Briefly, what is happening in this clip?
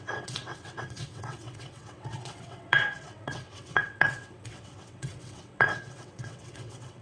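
Stone pestle grinding chillies and garlic in a stone mortar (Indonesian cobek and ulekan): continuous gritty scraping and crushing.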